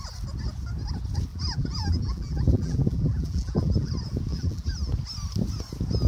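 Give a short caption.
Young puppies, about three and a half weeks old, squeaking and whimpering in many short cries that rise and fall in pitch, over loud low rumbling and bumps.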